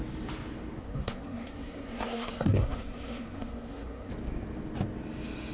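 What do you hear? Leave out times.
Sealed cardboard card boxes being handled and set down on a desk mat: scattered light taps and rustles.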